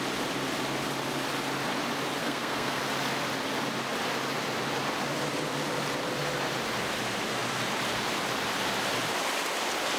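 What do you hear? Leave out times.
Steady rush of surf and wind at an inlet.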